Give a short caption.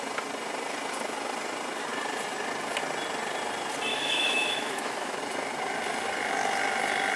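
Steady traffic noise of a busy city street, with a few short high-pitched tones now and then.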